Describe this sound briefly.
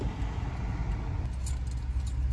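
Steady low rumble of a Honda car driving, heard from inside the cabin.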